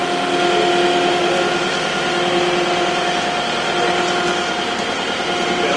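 Telehandler running under load, its engine and hydraulics giving a steady whine of several held tones as it lifts a heavy crate onto a lorry bed.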